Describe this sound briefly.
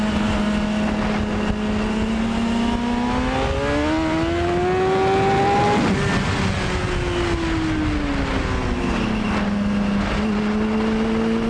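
Onboard sound of a 2003 Kawasaki Ninja ZX-6R 636's inline-four engine at racing speed on track. Its pitch climbs under acceleration and drops back into the corners, again and again, over a heavy rush of wind noise.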